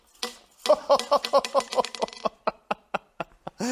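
Steel ball bearing dropped down a tube onto the hard-faced face of a cast iron anvil. A sharp click as it lands and rebounds, then a fast run of ringing ticks as it keeps bouncing, thinning out toward the end. The lively rebound shows the welded face is hard.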